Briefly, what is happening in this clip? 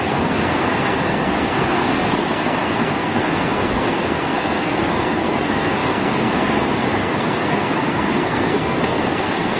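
Rushing whitewater of a standing wave being surfed by a kayak, a loud, steady roar of churning water.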